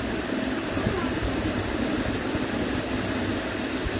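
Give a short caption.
Wooden spatula stirring and scraping a thick tomato-onion masala as it sizzles in an aluminium kadai, with repeated short scrapes and knocks against the pan. This is the stage of frying the masala down until it is cooked through.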